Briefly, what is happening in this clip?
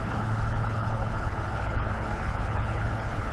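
Steady low rumble and hum that swells and fades gently, with a hiss over it, like distant engine or traffic noise.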